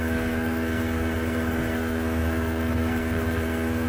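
Steady electrical mains hum: a constant buzzy drone made of a stack of even tones, unchanging throughout.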